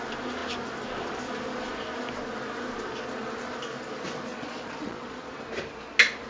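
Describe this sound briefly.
A large colony of honeybees buzzing on exposed comb: a steady, even hum from thousands of bees.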